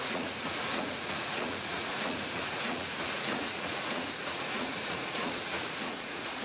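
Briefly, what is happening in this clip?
Steam tug S.S. Styrbjörn's 1910 Götaverken reciprocating steam engine running steadily in its engine room, with a continuous hiss of steam.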